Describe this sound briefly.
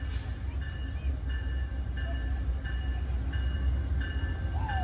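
An Amtrak GE P42DC diesel locomotive arriving slowly at a station platform, its engine a deep steady rumble that grows as it draws alongside.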